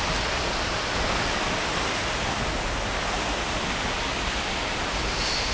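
Steady outdoor noise: a low rumble with an even hiss over it and no distinct events.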